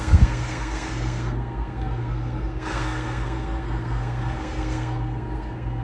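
A person blowing on a hot spoonful of peach dessert to cool it: an airy hiss of breath for the first second and a half and again from about three seconds in, with a low knock just after the start. A steady low hum sits underneath.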